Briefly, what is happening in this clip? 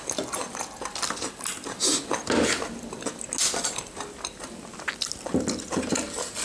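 A person eating close to the microphone: chewing and biting with crunchy bites, and a few sharp louder clicks spread through it.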